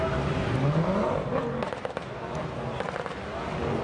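A tuned car's engine revs up, then its exhaust pops and bangs in a string of sharp cracks, in clusters of two or three, over the next couple of seconds.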